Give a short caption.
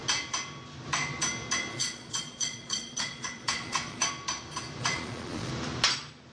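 A hammer rapping a freshly welded steel joint.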